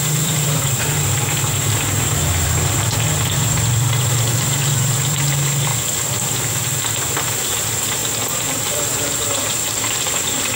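Semolina biscuits deep-frying in hot oil: a steady sizzle with scattered small pops and crackles. A low hum sits underneath and stops about five and a half seconds in.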